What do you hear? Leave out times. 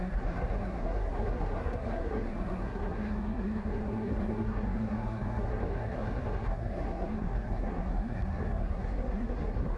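Race car engine at speed, heard from inside the cockpit, with its note stepping up and down as the car shifts and lifts.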